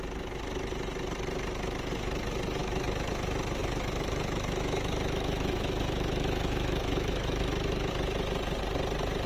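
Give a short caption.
Peugeot 308 II 1.6 BlueHDi 100 four-cylinder turbodiesel idling steadily, heard up close over the open engine bay, with no revving.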